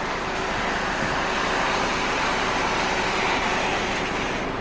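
A steady rushing noise that swells slightly and then loses its hissing top near the end.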